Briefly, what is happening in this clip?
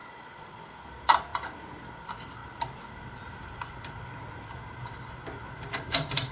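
Scattered sharp clicks and ticks from a propane camping stove's control knob being turned by hand.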